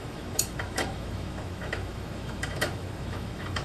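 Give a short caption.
Irregular small metallic clicks and clinks as the mounting nuts and bolts at the base of a mini-fridge compressor are handled and fitted by hand.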